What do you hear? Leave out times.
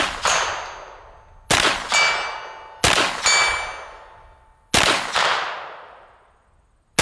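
Five single 9mm shots from a PSA AK-V9 pistol-caliber carbine, unevenly spaced.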